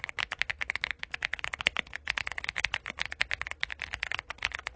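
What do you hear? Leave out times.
Typing fast on an Aula F65 mechanical keyboard fitted with its stock Leobog Reaper switches: a dense, steady stream of keystroke clacks.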